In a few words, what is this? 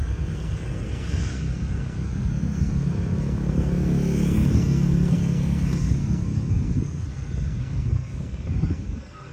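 ambient noise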